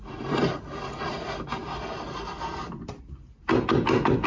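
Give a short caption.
The vise of an Epple BS 125 GS metal band saw being worked open and shut by hand.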